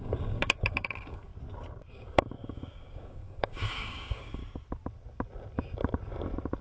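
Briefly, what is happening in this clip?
Handling noise of a fishing rod and spinning reel on a plastic kayak: irregular clicks, knocks and scrapes.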